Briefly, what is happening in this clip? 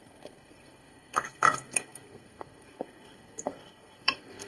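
Plastic spoon and glass bowl knocking and scraping against a nonstick saucepan as ground figs are poured into wet semolina and stirred in: faint, scattered clicks and knocks.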